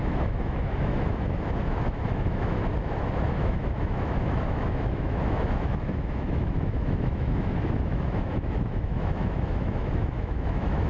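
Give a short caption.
Steady wind rush on a motorcycle camera's microphone while riding at road speed, with the motorcycle's engine and tyre noise underneath.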